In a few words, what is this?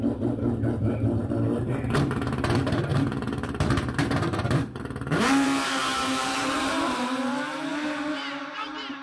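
motorcycle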